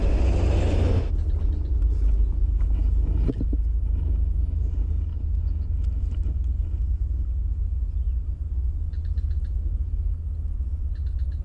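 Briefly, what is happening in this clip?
Road traffic on a toll road, vehicles passing one after another over a heavy low rumble.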